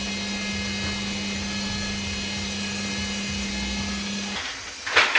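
Electric stand mixer's motor running at a steady pitch as its flat beater mixes cake batter in a stainless bowl, switching off about four and a half seconds in. A couple of sharp knocks follow near the end.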